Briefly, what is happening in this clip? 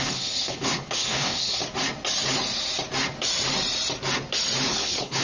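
Autoronic SMT pick-and-place machine running as it assembles a circuit board.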